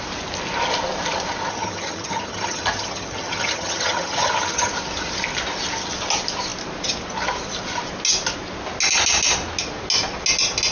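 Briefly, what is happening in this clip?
Wire whisk stirring milk into flour and vegetables in a stainless steel stock pot: a soft, wet swishing and scraping.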